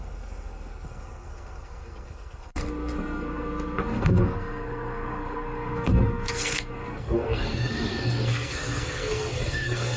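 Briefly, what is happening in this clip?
Table saw heard in several edited clips.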